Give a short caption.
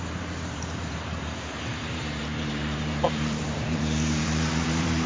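Road traffic.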